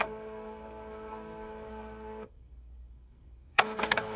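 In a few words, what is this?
modem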